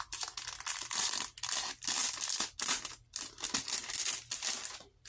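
Small clear plastic bag crinkling as it is squeezed and worked between the fingers: a string of short rustles that dies away shortly before the end.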